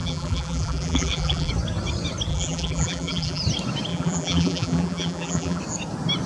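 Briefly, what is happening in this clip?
Wild bird calls: runs of sharp chirps sweeping down in pitch.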